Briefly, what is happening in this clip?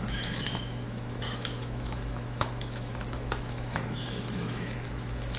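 Room tone: a steady low hum with scattered light clicks and brief soft rustles.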